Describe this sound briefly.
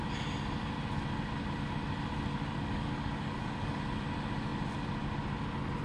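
Heavy-duty tow truck's engine running steadily as it pulls away slowly, towing a converted school bus by its lifted front end.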